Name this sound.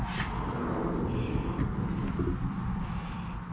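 masking tape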